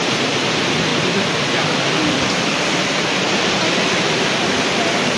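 Waterfall cascading over rocks close by: a loud, steady rush of water.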